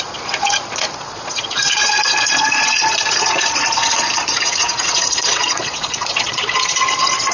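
Coolant poured from a plastic jerrycan into a Peugeot 106's coolant expansion tank, topping up the system after a radiator replacement. The pour picks up about one and a half seconds in, with a faint tone that rises slowly in pitch as it goes on.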